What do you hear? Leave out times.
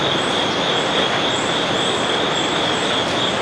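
Steady insect chorus, a continuous high pulsing trill, over an even background hiss.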